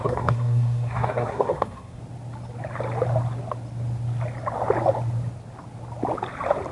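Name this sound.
water splashing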